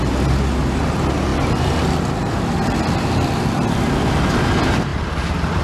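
Diesel coach engine running as the bus pulls past close by, with traffic noise around it. About four and a half seconds in, the sound cuts abruptly to steadier street traffic with an engine humming.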